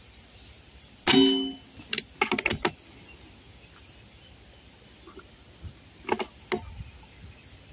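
Air rifle firing a single slug shot a little over a second in, a sharp crack that trails off briefly. It is followed by a quick run of four or five clicks, then two more clicks near the end, over a steady high drone of insects.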